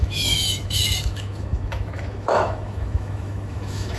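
Two short squirts from an aerosol can of starting fluid into a 1957 Lister D engine, then a sharp knock about two and a half seconds in.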